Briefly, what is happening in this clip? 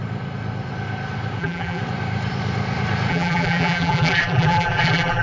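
Union Pacific double-stack container train approaching and passing.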